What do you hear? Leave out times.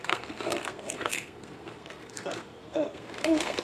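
Crinkly plastic snack bag being handled and rummaged in, rustling and crackling in irregular bursts.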